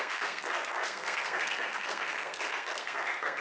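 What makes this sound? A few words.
applause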